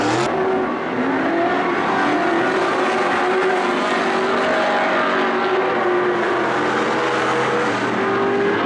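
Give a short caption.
Speedway race car engines on a dirt oval, several cars revving and running past, their pitch rising and falling.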